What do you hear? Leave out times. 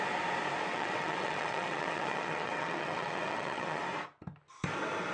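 Handheld MAPP gas torch flame hissing steadily while it heats a brass shower valve's soldered joint to sweat it onto copper pipe.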